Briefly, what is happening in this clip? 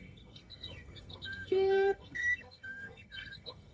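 Javan myna (jalak kebo) giving a run of short, squawky clucking calls, often two to four in quick succession.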